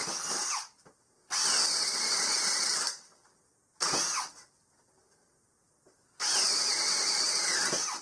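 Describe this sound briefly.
Hart 20-volt brushless cordless drill running at high speed, boring 7/8-inch holes through a pine 2x4 with a spade bit.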